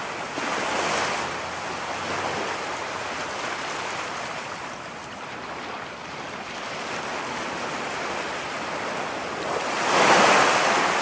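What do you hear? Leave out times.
Ocean surf.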